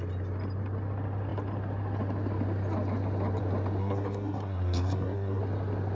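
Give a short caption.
Bulldozer's diesel engine running steadily under load with a strong low drone. The drone eases briefly a few times, and there are scattered sharp metallic clicks.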